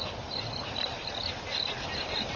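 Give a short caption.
Bush night-insect chorus.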